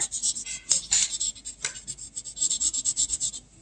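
Colored pencil scratching across paper in quick, short shading strokes, stopping shortly before the end.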